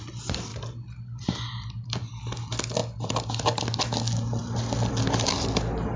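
A taped cardboard parcel being cut and torn open with scissors: irregular crackling, crinkling and tearing of packing tape, plastic wrap and cardboard, over a steady low hum.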